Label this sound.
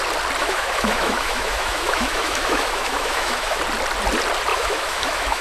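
stream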